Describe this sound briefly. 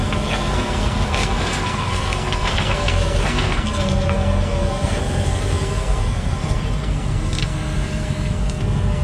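Excavator diesel engine and hydraulics working steadily during backfilling, with a whine that rises and falls in pitch as the hydraulics load.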